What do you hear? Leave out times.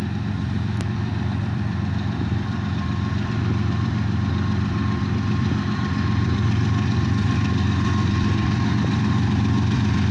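Two GE ES44 diesel-electric freight locomotives (BNSF ES44C4 leading, ES44AC trailing) pulling an intermodal train, their diesel engines droning low and steady, growing louder as they approach and draw alongside.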